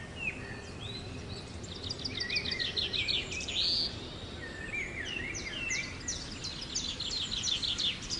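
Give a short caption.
Songbirds singing.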